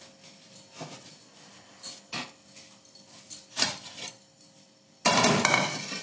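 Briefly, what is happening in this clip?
Kitchen dishes being handled on a countertop.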